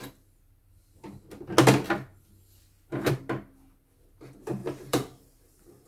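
Plastic clicks and clatter of an embroidery hoop being unlatched and pulled off the carriage arm of a CNY E900 embroidery machine. The sound comes in several separate bursts, the loudest about two seconds in.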